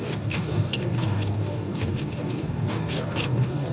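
Wet mud plaster being spread and smoothed by a gloved hand over a sheet-metal roof: a series of short wet smearing strokes over a steady low background hum.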